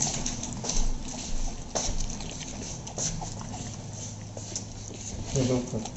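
Corgi puppy gnawing on a raw chicken leg: irregular sharp clicking bites and wet chewing, the strongest about a second and two seconds in.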